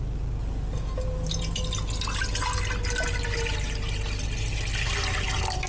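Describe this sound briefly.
Water being poured into an empty pot.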